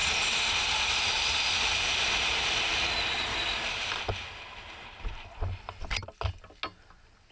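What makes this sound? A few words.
wind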